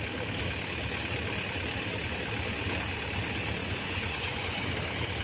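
Tractor-driven groundnut huller (thresher) running steadily: a continuous machine drone with a hissing whir on top and a low engine hum beneath, with no change in speed.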